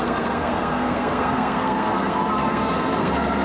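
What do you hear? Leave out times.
GBRf Class 66 diesel locomotive, its two-stroke EMD V12 engine running as it hauls a loaded train of gypsum wagons toward the listener. The sound grows steadily louder and the engine note rises slightly. Short high chirps from birds sound faintly over it.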